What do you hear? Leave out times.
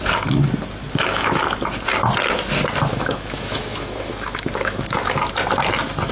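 A dog eating dry kibble from a plastic slow-feeder bowl: irregular clicks and rattles of kibble knocking against the bowl as the dog noses pieces out from between its bumps, mixed with chewing.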